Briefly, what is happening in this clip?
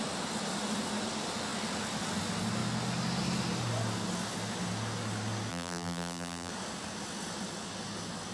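SEPTA Paoli/Thorndale Line electric commuter train passing, its wheels rolling on the rails under a low hum.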